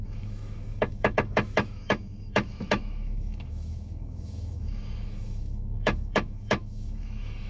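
Mercedes-Benz E-Class W212 panoramic sunroof clicking at its front support as the body twists through a turn, sharp popcorn-like clicks: a quick run of about eight, then three more near the end, over a steady low cabin rumble. The clicking is the sunroof noise fault the car came in with.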